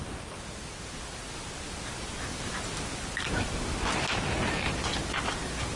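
Steady hiss of room tone, then from about halfway a few soft clicks and rustles of hands handling a stretched canvas painting.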